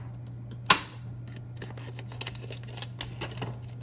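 Frozen salmon fillet in its plastic pack handled over a foil-lined baking pan: one sharp knock about a second in, then faint crinkling of the plastic and foil. A steady low hum runs underneath.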